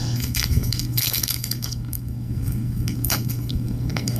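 Trading-card pack wrapper crinkling and rustling in several short crackles as the pack is pulled from the box and handled. The loudest comes about a second in.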